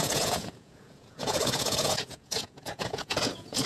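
Hacksaw blade cutting through PVC pipe with rasping back-and-forth strokes. They break off near the first second, come back in short choppy bursts, and run steadily again near the end.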